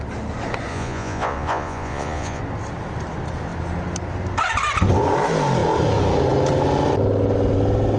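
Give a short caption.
Honda VFR motorcycle's V4 engine running.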